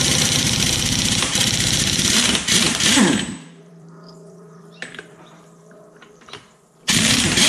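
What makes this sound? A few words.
impact wrench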